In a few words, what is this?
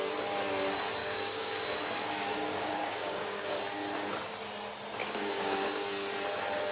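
vacuum cleaner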